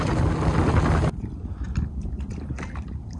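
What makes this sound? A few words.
boat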